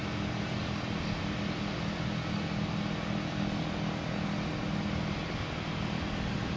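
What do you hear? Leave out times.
Federal Signal STH-10 siren coasting down after its test: the slowing rotor gives a low, steady drone, minutes into its very long wind-down.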